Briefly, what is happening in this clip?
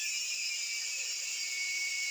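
Angle grinder with a cutting disc cutting through the steel shell of a refrigerator compressor: a steady high-pitched whine and grinding hiss of the disc in the metal.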